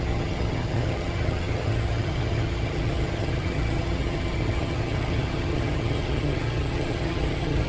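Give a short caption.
Bosch Exclusiv Maxx Comfort WFR160A front-loading washing machine in its final spin, the drum speeding up toward 1600 rpm.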